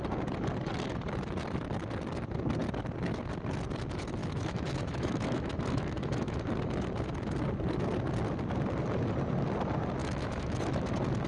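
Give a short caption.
TVS Apache RTR 160 4V motorcycle's single-cylinder engine running at highway speed, mixed with steady wind rush on the microphone.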